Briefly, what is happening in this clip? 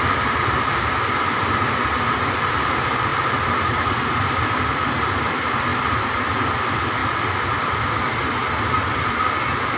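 Steady mechanical hum and hiss at an unchanging level, with a constant mid-pitched tone running through it.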